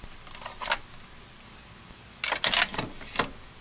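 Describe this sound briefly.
Small metal parts clinking as bolts and a steel bracket are handled at a parts tray: a few light clinks.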